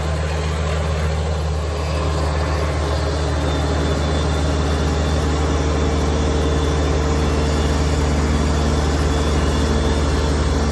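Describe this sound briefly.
Kubota BX2380 tractor's three-cylinder diesel engine running steadily under load, driving the front-mounted BX2816 snowblower as it throws snow.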